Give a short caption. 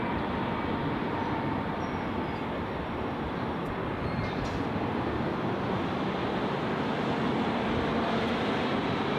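Jet airliner engines, from a Boeing 757 taxiing onto the runway, running steadily as a loud, even noise.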